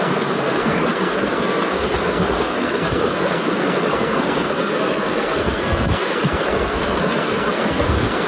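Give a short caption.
Shallow creek running over rocks in small riffles: a steady rushing, splashing noise of water.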